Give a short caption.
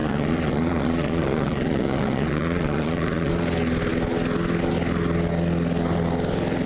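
Gasoline lawn mower engine running steadily, loud and close, with an unchanging pitch.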